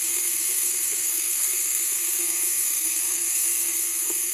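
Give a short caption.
Tap water running in a steady thin stream into a sink basin beside the drain, a continuous splashing hiss.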